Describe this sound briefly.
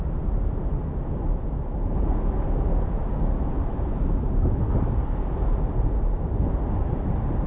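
A car driving along: steady road and engine noise with a deep, even rumble.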